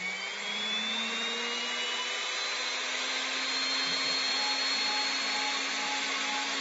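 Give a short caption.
CNC router spindle switching on and spinning up.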